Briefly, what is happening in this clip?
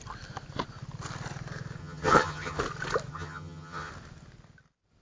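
Water sloshing and splashing with knocks and rustles as a tilapia is put into a mesh keepnet floating on an inner tube and the net's mesh mouth is pulled shut by hand.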